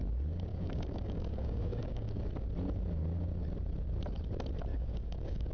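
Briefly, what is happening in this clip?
Classic Jeep CJ7 running at low speed along a rough dirt trail, a steady low rumble with wind buffeting the microphone and scattered knocks from the bumpy track.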